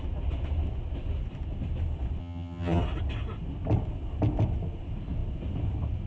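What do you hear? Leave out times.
Passenger train running, heard from inside the carriage: a steady low rumble.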